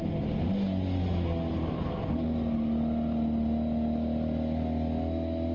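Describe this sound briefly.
Citroën 2CV race car's air-cooled flat-twin engine running hard at high revs, heard from inside the car's cabin.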